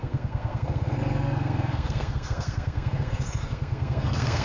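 Honda CG 125's single-cylinder four-stroke engine running at low revs, a steady rapid train of low thuds. A short hiss comes in near the end.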